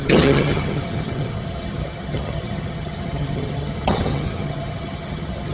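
Baseball throwing session in a large echoing gym: a loud sudden thud with a ringing tail as the ball is thrown, then a sharp pop about four seconds later as the return throw smacks into a leather glove.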